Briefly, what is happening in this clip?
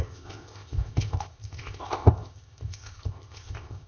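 Utensil knocking and scraping against a mixing bowl as flour is folded into cake batter, in irregular taps and scrapes, over a steady low hum.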